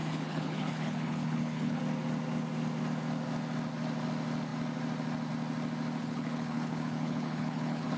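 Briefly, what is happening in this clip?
Six-cylinder diesel engine of a Volvo 135 kVA three-phase generator set running steadily at constant speed, heard close up.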